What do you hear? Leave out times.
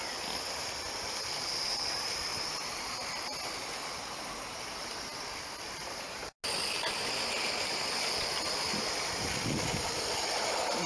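16 mm scale live-steam model tram locomotive running on a garden railway with a train of wagons.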